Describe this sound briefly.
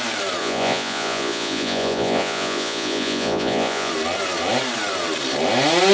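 Stihl MS250 chainsaw's two-stroke engine running on its test run after a carburetor rebuild.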